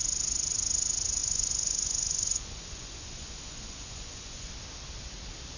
Lithuania, country, grasshoppers
in the wild